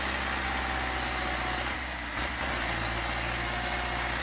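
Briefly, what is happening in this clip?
MTZ tractor's turbocharged diesel engine working under heavy load hauling timber.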